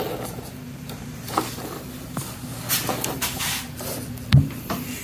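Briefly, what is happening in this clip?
RC rock crawler creeping slowly over wooden blocks.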